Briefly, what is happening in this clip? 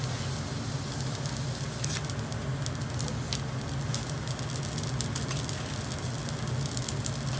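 Miso-basted yaki manjū sizzling faintly on a grill, with irregular small pops and crackles over a steady low hum.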